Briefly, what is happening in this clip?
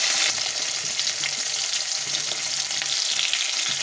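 Khoira fish frying in hot oil in a wok with a steady sizzle.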